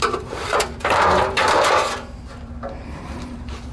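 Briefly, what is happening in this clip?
Irregular clatter and knocks of hand tools and metal engine parts being handled.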